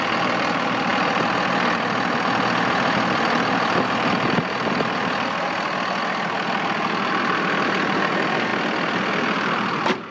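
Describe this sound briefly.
Dodge Ram's 5.9-litre Cummins 24-valve inline-six turbodiesel idling steadily, heard close up in the open engine bay.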